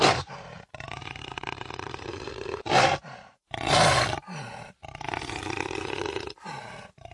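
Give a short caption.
A jaguar roaring again and again, a run of separate calls spliced together with abrupt cuts and short silent gaps between them.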